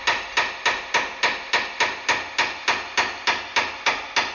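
A 1-pound ball-peen hammer striking a Ford Explorer's rusted rear knuckle in a fast, steady run of ringing metal-on-metal blows, about four a second. The knuckle's pinch slot has been spread with a screwdriver, and the blows drive the upper ball joint stud out of it.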